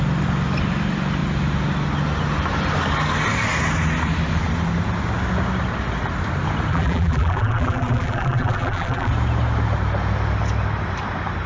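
Street traffic: a steady low engine hum from vehicles, with a car passing about three and a half seconds in. About seven and a half seconds in, the hum drops to a lower pitch and gets a little louder.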